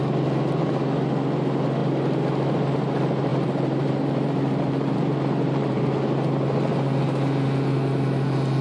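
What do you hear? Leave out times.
Robinson R44 Raven II helicopter heard from inside the cabin as it comes in to land: its piston engine and rotor run loud and steady, with a constant low hum.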